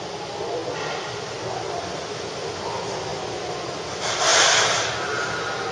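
Electric train running on the rails, a steady rumbling noise heard from on board. About four and a half seconds in comes a short, loud hiss of air.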